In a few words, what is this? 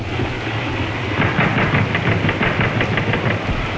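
rain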